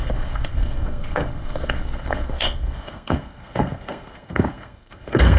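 Footsteps and scattered light knocks and clicks of things being handled in a small room, with a heavier thump near the end.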